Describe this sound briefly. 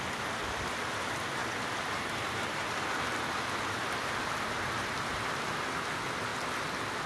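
Heavy rain falling steadily.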